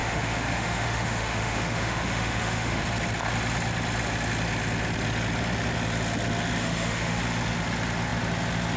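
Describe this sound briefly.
New Holland tractor's diesel engine running steadily under load while pulling a reversible plough.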